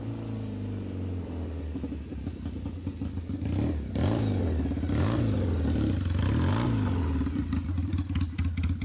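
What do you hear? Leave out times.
Custom Triumph motorcycle engine running loudly, revved up and down again and again, with sharp crackles from the exhaust throughout.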